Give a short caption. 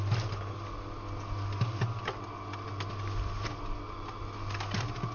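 Portable cement mixer running, its drum turning steadily with a low hum as a freshly watered four-to-one sand and cement mortar mix tumbles inside. Occasional knocks.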